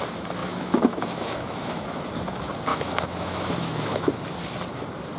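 Nylon backpack and its fabric cover rustling and swishing as they are pulled and handled, with a few soft knocks.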